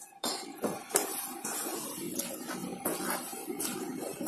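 Hands mixing and kneading soft flour dough in a stainless steel bowl: irregular squishing and rubbing, with short knocks against the bowl.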